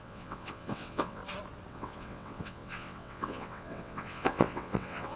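Footsteps and scattered sharp taps on a hard tennis court, with three louder knocks close together near the end.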